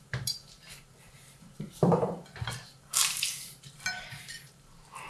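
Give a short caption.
Fork and knife clinking and scraping on a dinner plate in a series of short, scattered clicks.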